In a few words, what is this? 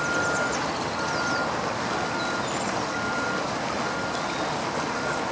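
backup alarm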